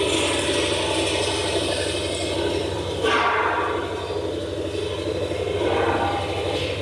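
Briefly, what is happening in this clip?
A steady mechanical hum and whirr.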